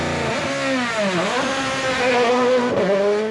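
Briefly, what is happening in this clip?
Rally car's turbocharged four-cylinder engine running at a fast, steady idle.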